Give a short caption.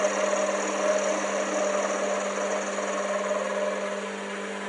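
Boxford lathe running with an end mill in its chuck, milling a V groove into a steel bar clamped on the cross slide: a steady hum under a rough cutting noise.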